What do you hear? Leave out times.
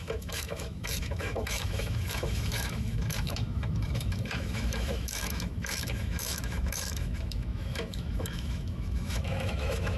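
Socket ratchet clicking as a nut is worked off a stud, with a few sharper metal clinks, over a steady low hum.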